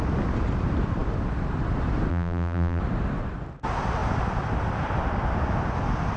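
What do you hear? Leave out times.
Wind rushing over the microphone of a moving bicycle, with road traffic passing alongside.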